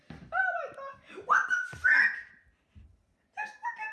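A person's high-pitched, wordless voice making short squeaky calls that slide up and down in pitch, with a pause about three-quarters of the way through.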